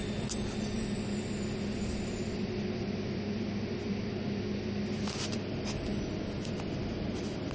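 Metro train running, a steady low rumble heard from inside the carriage, with a few light knocks in the second half.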